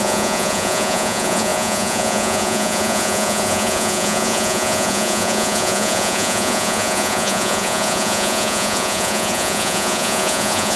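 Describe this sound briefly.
Pot of water boiling on the stove with sausages and squid-ink spaghetti cooking in it.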